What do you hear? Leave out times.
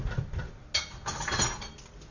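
Kitchen items being handled: a few sharp knocks.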